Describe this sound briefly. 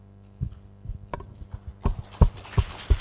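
Audience applauding.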